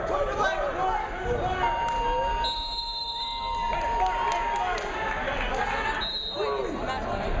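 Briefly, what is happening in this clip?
Voices and shouts from the gym crowd and coaches throughout.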